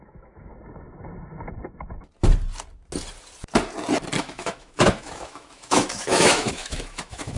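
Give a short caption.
A faint, muffled RC crawler drives over a dirt trail.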